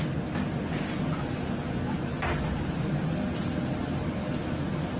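A spatula working in a frying pan over a steady low hum, with one sharp knock about two and a half seconds in.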